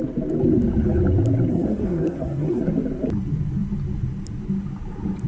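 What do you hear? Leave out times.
Muffled underwater rumble and gurgling of water moving around a GoPro held just below the surface by a snorkeler, with a few faint clicks.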